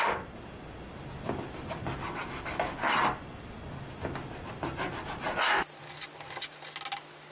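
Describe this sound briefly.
Kitchen knife sawing through soft white sandwich bread on a plastic cutting board.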